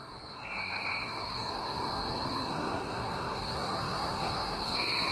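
Evening chorus of frogs calling, with crickets trilling steadily in a high, even tone. Two short, higher calls stand out, one about a second in and one near the end.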